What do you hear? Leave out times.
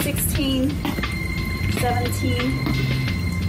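A woman counting out exercise reps in short, quiet words, with scattered light clicks and taps between them.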